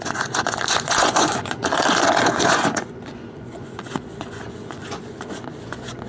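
Trading card pack wrapper being torn open and crinkled for about three seconds, then fainter rustling and clicking as the cards are handled.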